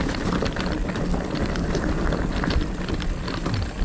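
Mountain bike being ridden over rough trail ground: tyres crunching on stones and dirt, with many quick knocks and rattles from the bike.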